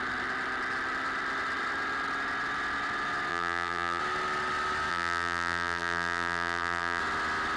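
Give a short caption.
1956 Johnson 15 hp two-stroke twin outboard motor running fast under way, loud and steady over the rush of its spray.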